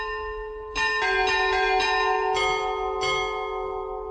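Church bells ringing: a single strike, then about a second in a quick run of several more strikes over the next two seconds. The ringing tones hang on and slowly fade.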